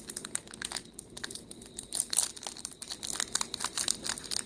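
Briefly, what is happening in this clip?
The wrapper of a Revised-edition Magic: The Gathering booster pack being peeled and torn open by hand, crinkling and crackling in irregular bursts.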